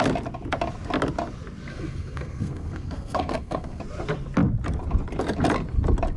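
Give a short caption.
Irregular knocks and clatter of gear being handled on a kayak.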